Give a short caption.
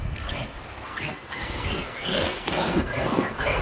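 Corally Asuga 6S RC buggy's brushless electric motor whining up and down in pitch in short, repeated throttle bursts as it drives through sand. Wind rumbles on the microphone underneath.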